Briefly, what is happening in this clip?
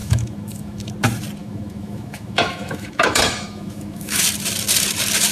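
Knocks and clicks as a paper roll on its metal shaft is fitted into a Geami WrapPak M dispenser.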